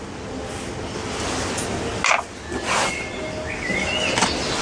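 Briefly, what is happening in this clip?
Scattered sharp clicks and knocks of small hard orgonite pieces and metal containers being handled, clinked together and set down, with a light rattle of metal shavings.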